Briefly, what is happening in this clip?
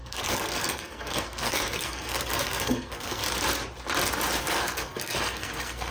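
Rustling and close-packed clicking of plastic parts and packaging being handled, with sharper clacks now and then, as a lawn mower's grass-catcher bag and its frame are fitted together.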